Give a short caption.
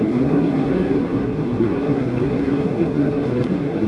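Cabin noise inside a Boeing 737-800 landing: the steady roar of its CFM56 engines and the airflow.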